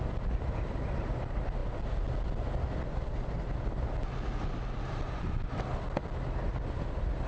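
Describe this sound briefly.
Yamaha MT-07's parallel-twin engine running at a steady cruising speed, mixed with wind and road noise over the microphone.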